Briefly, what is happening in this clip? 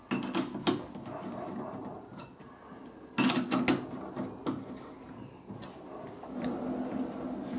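Chuck key working the jaw screws of a four-jaw lathe chuck, clamping a steel tube.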